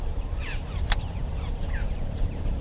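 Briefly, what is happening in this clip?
A chorus of many birds calling at once.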